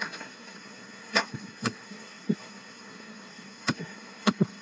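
Computer mouse clicking while an image is dragged into place on screen: about seven short, sharp clicks at irregular intervals, some in quick pairs.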